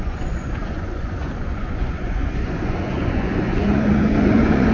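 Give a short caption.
Road traffic with a heavy diesel truck driving past close by.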